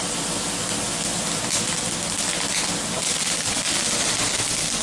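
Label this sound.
sizzling steak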